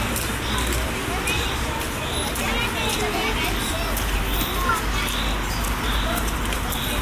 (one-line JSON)
{"title": "Ventspils, Latvia, kids park", "date": "2021-07-14 20:05:00", "description": "Evening in Ventspils KIds Park. Sennheiser ambeo headset recording", "latitude": "57.39", "longitude": "21.55", "altitude": "13", "timezone": "Europe/Riga"}